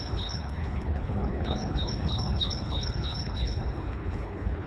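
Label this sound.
songbird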